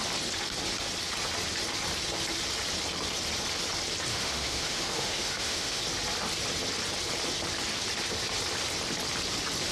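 Chicken wings frying in a pan of hot oil: a steady sizzle with a few faint pops.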